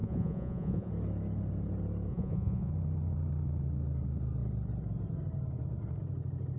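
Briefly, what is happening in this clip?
Yamaha MT-07 (FZ-07) 689 cc parallel-twin engine running at low revs while the bike rolls through traffic.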